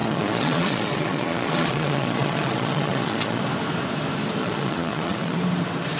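Semi truck heard from inside the cab while cruising at highway speed: a steady low engine drone with tyre and road noise, and a few faint rattles.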